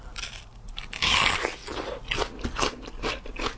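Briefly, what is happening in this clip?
Close-miked crunching and chewing of a raw red onion being bitten.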